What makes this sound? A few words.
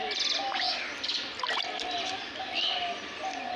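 bird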